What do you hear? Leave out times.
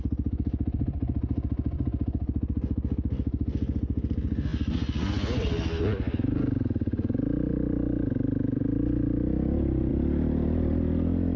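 Dirt bike engine running steadily under way.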